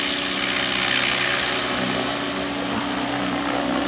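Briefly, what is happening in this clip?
Align T-Rex 600 RC helicopter flying inverted: a steady rotor and drivetrain whine that swells and fades as it moves about.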